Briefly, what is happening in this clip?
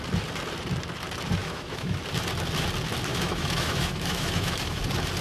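Heavy rain falling on a car's roof and windshield, heard from inside the car.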